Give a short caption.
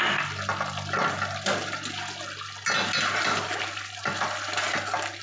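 Silicone spatula stirring a thick, wet chicken curry in a stainless steel pot. Several sharp knocks of the spatula against the pot come through the wet stirring.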